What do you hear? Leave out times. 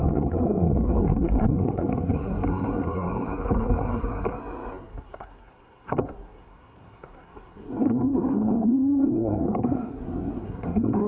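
Wind and road rumble on the microphone of a moving bicycle.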